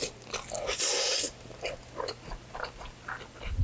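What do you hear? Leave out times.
A person eating pork belly adobo and rice by hand: wet chewing, biting and mouth smacks in quick, uneven clicks.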